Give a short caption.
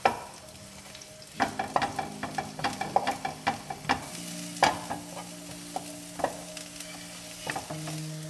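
Onion and garlic sizzling in hot oil in a nonstick frying pan, with a wooden spatula knocking and scraping against the pan as they are stirred.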